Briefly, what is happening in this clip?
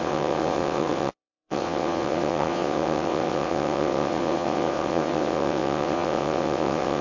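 Steady even hiss with a faint hum under it, the background of a kitchen stovetop while oil heats in a pan.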